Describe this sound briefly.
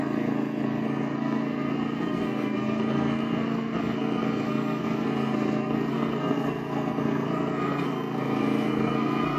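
Pasquali two-wheeled tractor's small engine running steadily under load, driving a Berta flail mower through long grass.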